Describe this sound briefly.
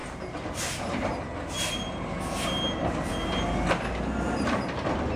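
Automated side-loader garbage trucks collecting curbside carts: the diesel engine runs and revs as the hydraulic arm grabs, lifts and dumps wheeled trash and recycling carts, with repeated clatters and bangs of the carts and falling trash.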